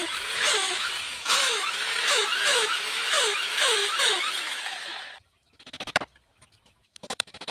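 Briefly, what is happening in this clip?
Handheld corded electric drill boring into a wooden chair frame.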